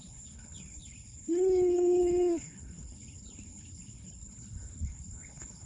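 A person's loud shouted call, held on one pitch for about a second, starting about one and a half seconds in. Underneath, insects keep up a steady high buzzing, with faint bird chirps.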